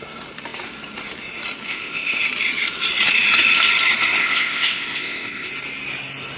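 Small mechanism clattering and rattling with quick clicks, swelling to its loudest about halfway through and then fading away.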